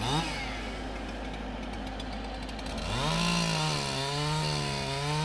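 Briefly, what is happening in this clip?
Bobcat mini excavator's diesel engine running steadily.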